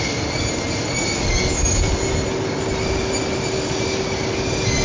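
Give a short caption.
Ventilation fans of a Cimbria grain dryer running with a steady high-pitched whine.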